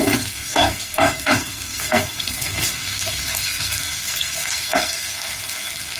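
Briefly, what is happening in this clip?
Hot cooking oil sizzling in a pan while a cooking utensil knocks and scrapes against the pan in a quick run of sharp clicks.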